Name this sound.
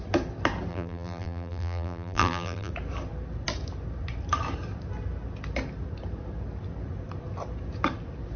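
ladle and pot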